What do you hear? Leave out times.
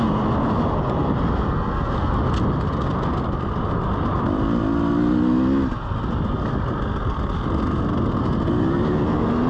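2017 KTM EXC 300 single-cylinder two-stroke dirt bike engine revving under hard riding.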